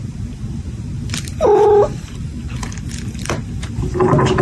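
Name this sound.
cat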